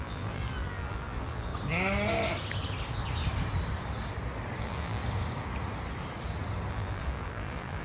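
A Zwartbles sheep bleats once, a short wavering call about one and a half seconds in, over a steady low rumble.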